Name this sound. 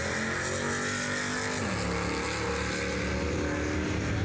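race car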